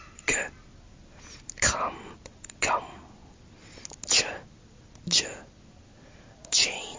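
A voice whispering isolated English speech sounds one at a time, about seven short breathy utterances spaced roughly a second apart, demonstrating Received Pronunciation.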